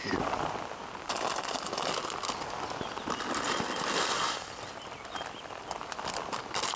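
A small packet crinkling as it is handled, in several short rustling bursts.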